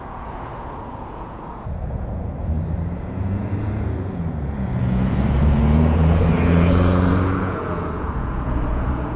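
A motor vehicle's engine passing close by on the road, its pitch shifting as it goes by, loudest about five and a half to seven and a half seconds in, over steady outdoor traffic noise.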